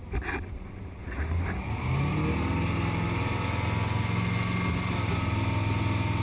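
Tow boat's engine rising in pitch as it accelerates to pull a wakeboarder up from the water, from about a second in, then running steadily at towing speed with water rushing past the hull. A few short knocks come before the engine picks up.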